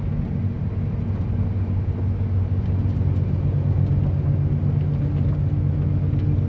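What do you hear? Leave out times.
A truck engine running steadily, heard from inside the cab as a low drone that rises a little in places.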